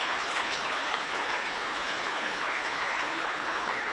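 A small congregation applauding, steady clapping from a few dozen people.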